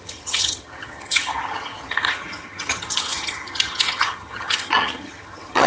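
Wooden spoon folding beaten egg whites into thick chocolate cake batter in a glass bowl: irregular soft scrapes and wet squishes, with a louder knock near the end.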